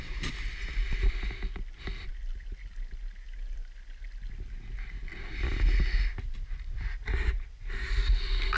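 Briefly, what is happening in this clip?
Footsteps crunching through snow, irregular and close, over a steady low rumble on the camera's microphone.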